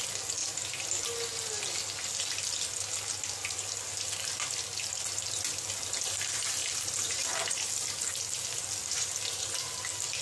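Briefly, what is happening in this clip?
Chicken pakoda pieces shallow-frying in hot oil in a metal kadhai: a steady crackling sizzle, while a metal spatula turns the pieces.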